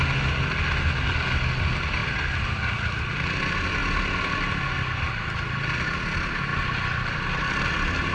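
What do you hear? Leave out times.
Snowmobile engine running steadily while riding, with a constant hiss over it.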